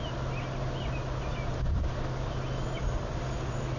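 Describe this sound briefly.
Small birds chirping repeatedly over a steady low hum.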